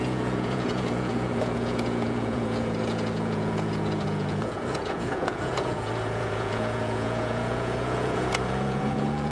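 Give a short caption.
Car engine heard from inside the cabin, pulling uphill.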